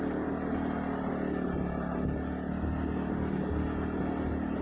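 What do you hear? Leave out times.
Motor scooter's engine running steadily under throttle while riding, with occasional jolts.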